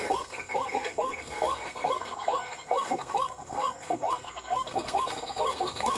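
White-breasted waterhen calls: a short rising hooked call repeated steadily, about three a second.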